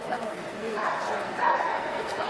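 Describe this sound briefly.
A dog yipping and barking over the indistinct chatter of people.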